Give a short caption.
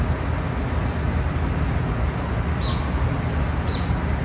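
Steady faint hiss of background noise.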